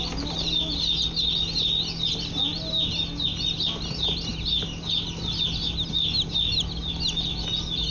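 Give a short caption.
Newly hatched chicks peeping high and rapidly, almost without pause.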